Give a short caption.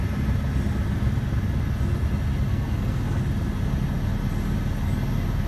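Helicopter rotor and engine noise heard from inside the cabin: a loud, steady, low drone.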